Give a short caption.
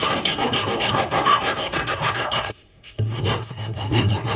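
Round file rasping inside a metal ferrule ring clamped in a bench vise, smoothing and enlarging its bore.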